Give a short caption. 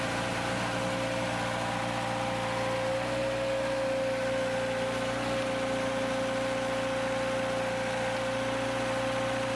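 Caterpillar backhoe loader's diesel engine running steadily, with a steady high tone over it.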